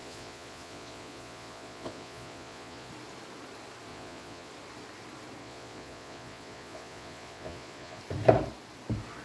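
Spaghetti in tomato sauce sizzling gently in a frying pan, a soft, even hiss. Near the end comes a loud knock, then a softer one.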